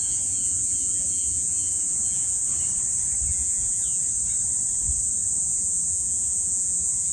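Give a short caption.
Steady high-pitched insect chorus.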